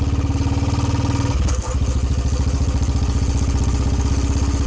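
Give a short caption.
Royal Enfield single-cylinder motorcycle with a long Punjab aftermarket silencer, running steadily and loud, with a few brief dips in level.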